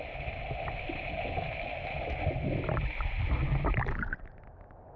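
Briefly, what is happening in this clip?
Camera microphone held underwater: muffled sloshing and gurgling of sea water against the housing, with irregular knocks and bumps.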